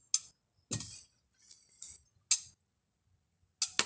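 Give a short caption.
Hot machete blade being hardened in quenching oil, giving about a dozen irregular sharp crackles and clicks.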